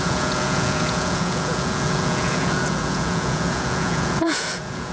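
Steady low rumbling outdoor background noise, with no clear single source. It drops abruptly about four and a half seconds in and then carries on a little quieter.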